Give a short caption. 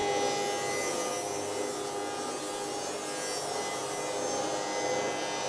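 Rikon 25-010H jointer-planer running in thickness-planing mode.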